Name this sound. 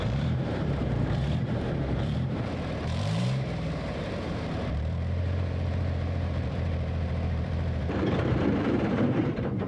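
diesel engine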